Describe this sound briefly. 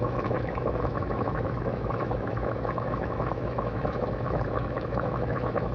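Pot of potato soup bubbling at a steady simmer on a gas stove, a continuous soft bubbling with fine popping.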